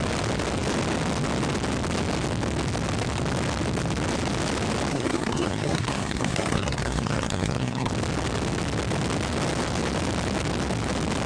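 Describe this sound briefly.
Radial engine and propeller of a WACO open-cockpit biplane running steadily in cruising flight, heard under heavy wind rush on the microphone.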